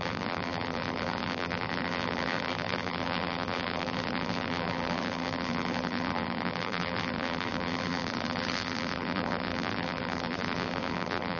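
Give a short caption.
Large hydraulic demolition excavators at work: a big diesel engine running steadily under load over a continuous clatter and crunch of broken debris and steel.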